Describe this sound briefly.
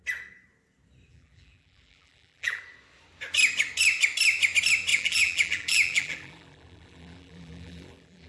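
Caged teetar (francolin) partridge calling.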